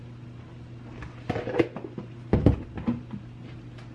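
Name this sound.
spatula and pan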